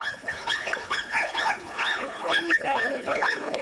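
A dog yipping and barking over and over in quick, high-pitched calls, with people's voices mixed in.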